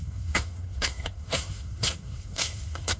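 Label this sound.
strikes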